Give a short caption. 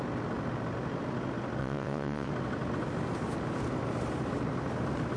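Steady drone of a small aircraft's engine in flight, mixed with wind rushing over the microphone.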